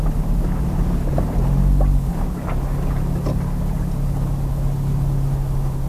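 Engine and road noise of a 4x4 heard from inside the cab while driving: a steady low drone over rumble, its pitch dropping slightly about two seconds in as the vehicle slows to turn into a car park.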